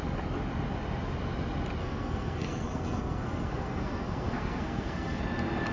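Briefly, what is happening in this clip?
Steady low rumble of a large bulk carrier passing close at slow speed, with a few faint clicks over it.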